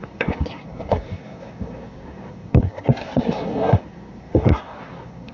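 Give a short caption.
Irregular knocks, clicks and scrapes of handling, with chewing as the air-fried cookie is tasted.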